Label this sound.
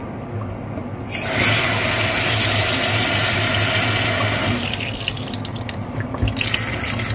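water tap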